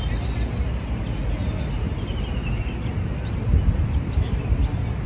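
Outdoor ambience of birds chirping over a low rumble, with a short falling run of chirps near the middle.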